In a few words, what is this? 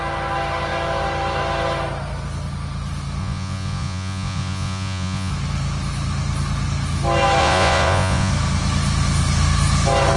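train horn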